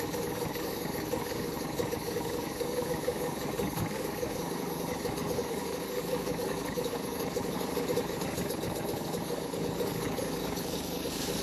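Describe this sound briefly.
A 2003 Mercury 3.3 hp two-stroke outboard engine running steadily.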